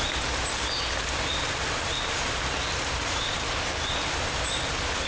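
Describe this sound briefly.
Steady rain falling, an even patter with no change in strength.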